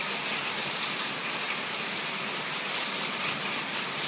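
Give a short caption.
Heavy downpour falling steadily, with rainwater pouring in streams off the edge of a porch roof.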